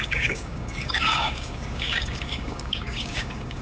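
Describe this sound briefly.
Stifled, breathy laughter and whispering from several people, in short bursts.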